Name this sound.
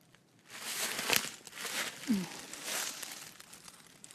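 dry leaves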